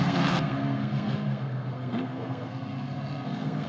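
Formula 4 single-seater race cars, Abarth 1.4-litre turbocharged four-cylinder engines, running at speed as a pack, a steady engine drone with several held engine notes. The sound changes abruptly about half a second in, losing its lowest part.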